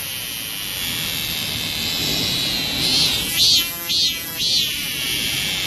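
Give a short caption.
A cicada singing.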